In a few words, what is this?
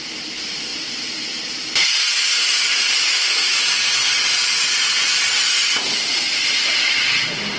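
plasma cutter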